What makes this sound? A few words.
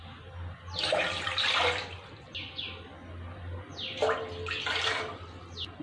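pouring water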